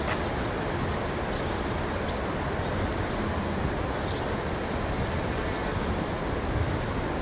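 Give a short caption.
Outdoor ambience: a steady, even rushing noise.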